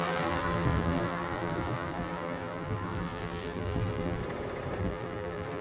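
Tractor engine running steadily, a low even hum.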